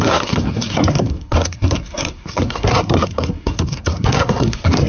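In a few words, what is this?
fish flopping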